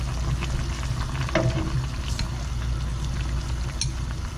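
Soft tofu stew bubbling in an earthenware pot, with a metal spoon knocking against the pot about one and a half seconds in and again near the end as salt is stirred in.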